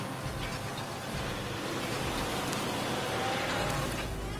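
Claas tractor engine running steadily while it pulls a tillage implement through stubble. Near the end a deeper low hum sets in.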